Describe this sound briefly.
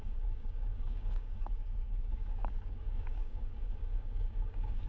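Heavy farm machinery engine running at a steady speed, deep and loud.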